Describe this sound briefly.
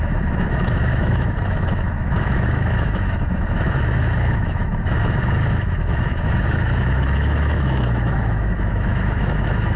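Several quarter midget race cars' Briggs & Stratton Animal single-cylinder engines running together at racing speed, in a steady loud drone with the pitch wavering as the cars go around the track.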